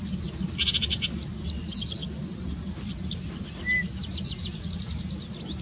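Several small marsh birds chirping and trilling in quick overlapping calls, with a buzzy call about half a second in, over a steady low rumble.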